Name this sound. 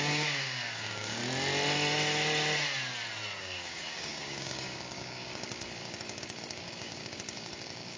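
tiller engine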